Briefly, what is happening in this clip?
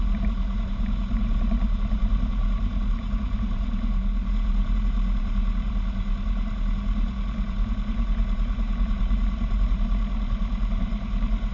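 Robin DR400 light aircraft's piston engine and propeller running steadily at taxi power, heard from inside the cockpit.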